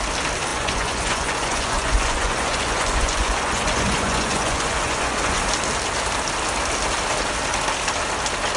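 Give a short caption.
Heavy rain falling steadily, with low rolls of thunder.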